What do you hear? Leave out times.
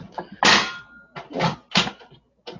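Irregular clanks and knocks of a saucepan with a glass lid being set down and shifted on the metal grate of a portable gas stove, with one brief metallic ring early on.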